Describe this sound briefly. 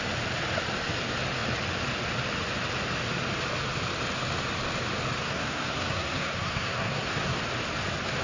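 Small waterfall pouring over rocks close by: a steady rushing of water with no break.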